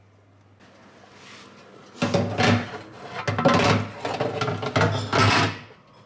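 Metal baking tray scraping and rattling on the oven's rack runners as it is slid into the oven, five or so loud scrapes over about four seconds, starting about two seconds in.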